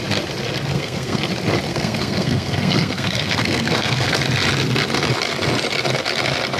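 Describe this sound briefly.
HO scale model coal train rolling past on the track.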